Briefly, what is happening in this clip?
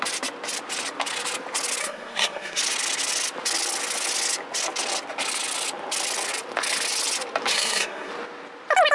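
A 120-grit sanding block rubbed lightly over high-density polyethylene (King StarBoard), a hissy scratching in many short back-and-forth strokes, scuffing the plastic's surface so the adhesive will bond.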